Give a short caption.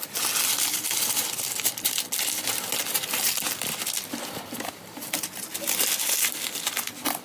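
Newspaper crinkling and masking tape being pulled and torn, as a scrunched newspaper ball is taped onto a newspaper puppet head. The sound is faint and made of irregular crackles and rustles.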